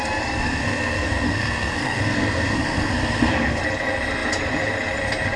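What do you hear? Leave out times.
Aeroprakt light aircraft's engine and propeller running steadily at low power while taxiing, heard from inside the cockpit as an even drone.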